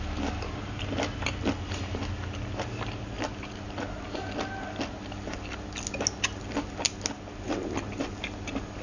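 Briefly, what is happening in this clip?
Close-miked chewing and biting of raw shrimp and green papaya salad.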